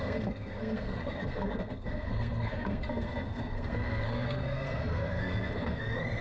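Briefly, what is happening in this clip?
Touring autocross race car's engine heard from inside the cockpit under hard driving, its pitch climbing again and again as it revs up through the gears.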